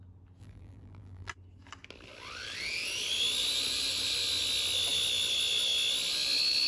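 Power drill boring into the center of a rusted, broken-off exhaust manifold stud in a 5.3 L LM7 V8's cylinder head. After a click, the motor spins up about one and a half seconds in, its whine rising in pitch, then runs steadily under load, stepping slightly higher near the end.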